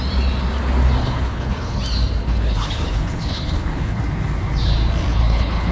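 Small birds chirping repeatedly over a steady low rumble.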